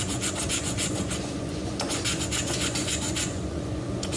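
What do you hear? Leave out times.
Scratch-off lottery ticket being scratched, its coating rubbed away in quick back-and-forth strokes. The scratching comes in three spells with short pauses between them.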